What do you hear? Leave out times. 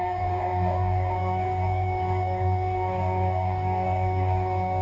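Suzuki sport bike's engine running at a nearly steady pitch under sustained throttle.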